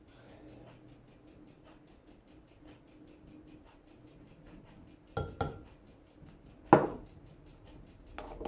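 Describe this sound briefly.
A metal measuring spoon, a ceramic bowl and glass spice jars being handled.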